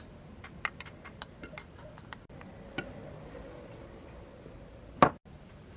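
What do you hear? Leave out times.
Wooden spoon clicking and tapping against porcelain and glass bowls as chopped ingredients are scraped from one bowl into another: a quick irregular run of small clicks.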